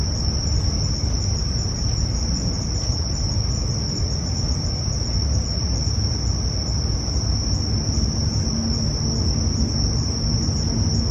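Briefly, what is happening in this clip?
Crickets trilling steadily at night, one continuous high-pitched note that never breaks, over a low background rumble.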